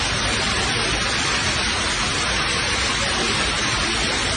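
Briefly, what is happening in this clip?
Floodwater cascading down concrete subway stairs onto a flooded platform: a steady, even rushing with no let-up.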